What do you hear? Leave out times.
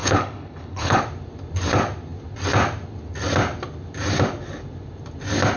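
Chef's knife slicing a red onion on a plastic cutting board.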